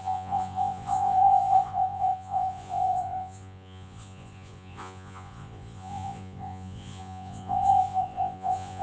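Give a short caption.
Zebra doves (perkutut) cooing: runs of short, evenly spaced coos at one pitch.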